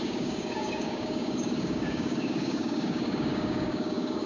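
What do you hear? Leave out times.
EP07 electric locomotive running close by.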